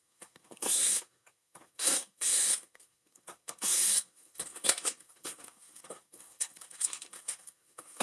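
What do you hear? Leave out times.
Scattered clicks and knocks of the vacuum cleaner's plastic housing being handled.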